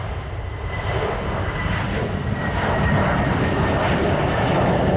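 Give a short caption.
Airbus A321neo's Pratt & Whitney geared turbofan engines at takeoff thrust as the airliner rolls and climbs past.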